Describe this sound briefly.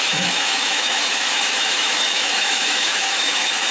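Handheld hair dryer running on a steady blow: a loud, even rush of air with a steady high whine on top.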